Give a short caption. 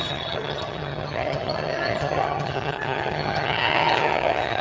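Sports-hall din around a volleyball court: indistinct chatter and calls from players and spectators, with balls bouncing and knocking and short high squeaks, echoing in a large hall.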